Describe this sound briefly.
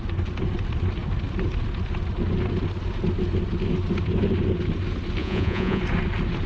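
Bicycle tyres rolling over a packed gravel path, a steady crunching hiss, with a low rumble of wind on the microphone.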